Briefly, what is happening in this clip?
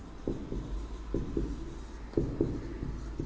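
Marker pen writing on a whiteboard: a run of short, irregular strokes and taps as letters are written.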